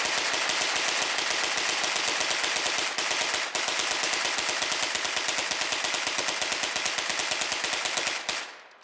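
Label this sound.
Gatling gun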